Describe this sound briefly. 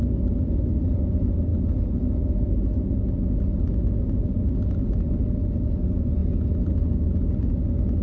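Steady low rumble inside the cabin of an Airbus A320neo, heard from a seat over the wing as the airliner rolls along the ground on its engines. The level stays even, with no rising spool-up.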